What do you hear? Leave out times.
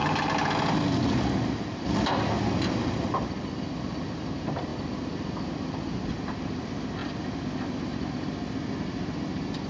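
Ford F350's 7.5-litre gasoline V8 running low and steady as the plow truck creeps forward.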